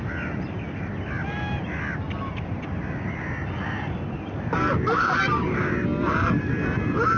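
A flock of white domestic geese honking. Scattered, softer calls come first, then loud, repeated honking starts about five seconds in.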